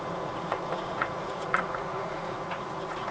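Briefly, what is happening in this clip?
Metal multimeter probe tips tapping and scraping on the legs of power transistors on an amplifier heatsink while checking them for shorts: scattered light clicks, about eight.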